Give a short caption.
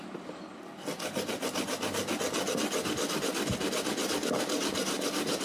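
Peeled cassava grated by hand on a traditional wooden grater with a punched metal face: fast, even scraping strokes in long runs.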